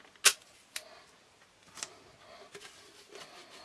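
A few sharp clicks and taps of a metal end piece being handled and pushed onto a black PVC drain pipe. The loudest click comes about half a second in, with fainter ones near one and two seconds.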